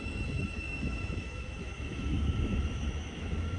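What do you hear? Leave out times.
Thameslink Class 700 electric multiple unit moving off along a platform.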